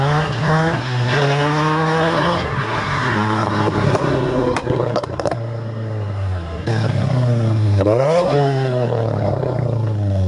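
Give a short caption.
2014 Subaru BRZ's flat-four engine through unequal-length headers and a catless full exhaust, revving up and falling back several times as the car drives past. Sharp pops and crackles from the backfire tune come through several times.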